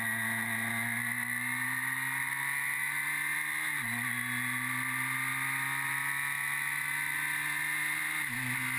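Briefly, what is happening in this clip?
Formula BMW single-seater's 1.2-litre BMW motorcycle four-cylinder engine running hard on track, heard from the cockpit.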